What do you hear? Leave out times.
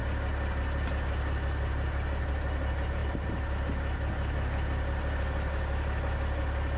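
The Caterpillar C15 diesel engine of a 2006 Peterbilt 379 running steadily near idle as the truck backs slowly, heard close to its chrome exhaust stack.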